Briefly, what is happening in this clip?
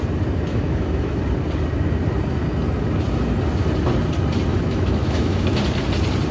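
Wirtgen W100CFi cold planer milling asphalt and loading the millings into a tipper lorry just ahead of it. A steady heavy grinding rumble with rattling and diesel engine noise that grows louder as the machines come closer.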